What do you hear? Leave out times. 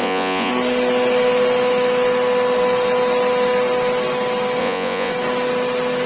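Roborock S55 robot vacuum running, a steady whirring hum with a few held tones, growing a little louder and softer over time.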